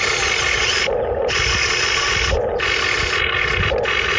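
Electric motors of a metal 1:20 Diecast Masters CAT 330D L RC excavator whining as the arm and bucket move. The whine cuts out briefly about a second in and twice more as the motion changes.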